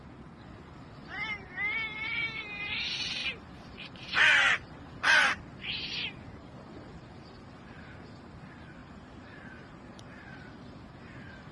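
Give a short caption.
Harsh, short animal calls in quick groups of two or three.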